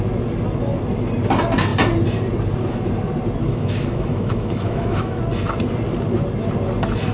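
Steady kitchen background hum with a few short knocks and clatters, the loudest pair about one and a half seconds in, and faint rustles and ticks as a sushi roll is shaped and pressed by hand on a cutting board.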